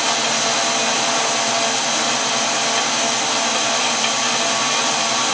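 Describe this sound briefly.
Two-stage recycling machine running steadily: a constant mechanical whir with several steady tones, unchanged throughout.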